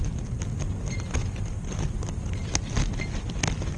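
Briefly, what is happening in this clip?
European hedgehog rummaging right at the microphone.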